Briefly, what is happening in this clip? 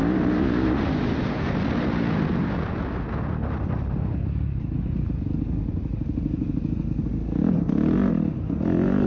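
Motocross dirt bike engine revving up and down as the rider opens and closes the throttle through the track.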